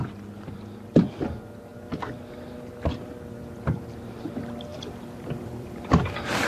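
Small waves knocking against a bass boat's hull at irregular intervals, over a faint steady hum, with a short rush of noise near the end.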